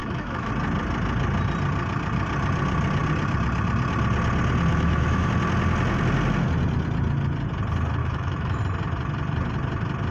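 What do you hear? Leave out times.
Engine and road noise heard from a moving vehicle in city traffic.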